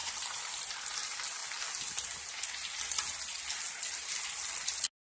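Chicken pieces, onion, zucchini and bell pepper frying in oil in a pan: a steady, dense sizzle with fine crackles, cutting off abruptly about four and a half seconds in.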